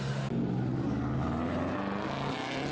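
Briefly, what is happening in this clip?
A 1980s Buick Regal pulling away hard, its engine and exhaust loud and steady.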